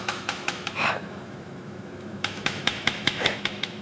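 Two runs of quick, even clicks, about five a second, one in the first second and another from about two and a half seconds in, with a short breath between them and another near the end of the second run.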